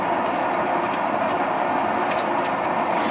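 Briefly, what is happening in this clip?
Electric potter's wheel running at a steady speed, its motor giving a constant hum and whir.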